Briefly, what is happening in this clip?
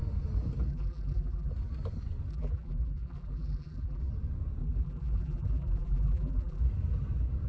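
Steady low rumble of a car's engine and tyres heard from inside the cabin while driving.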